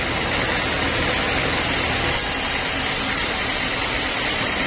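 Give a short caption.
Band sawmill blade cutting lengthwise through a teak beam: a steady, even sawing hiss with the machine running underneath.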